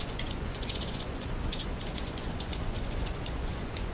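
Computer keyboard typing: irregular runs of key clicks, with one louder keystroke near the end.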